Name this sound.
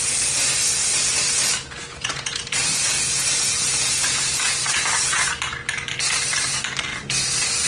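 spray paint can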